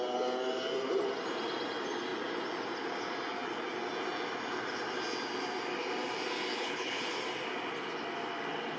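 Airbus A320neo airliner on final approach, heard from afar: a steady engine noise that holds even throughout.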